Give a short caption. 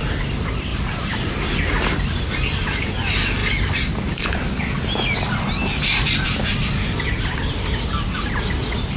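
Natural ambience of insects and birds: a steady high insect buzz with scattered faint bird calls.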